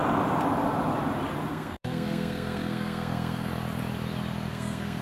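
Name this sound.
motor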